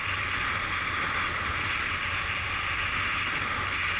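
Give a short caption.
Wind rushing over a GoPro's microphone and skis hissing and scraping over packed snow during a downhill run, swelling and easing without a break.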